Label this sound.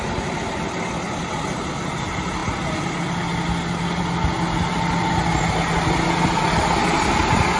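fire truck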